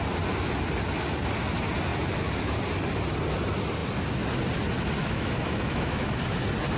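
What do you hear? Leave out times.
Johnston Creek's rapids and cascades rushing through the narrow canyon.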